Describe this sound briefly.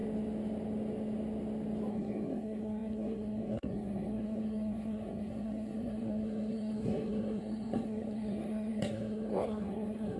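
Steady mechanical hum with a constant low tone.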